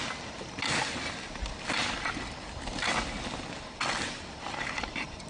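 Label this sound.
hoe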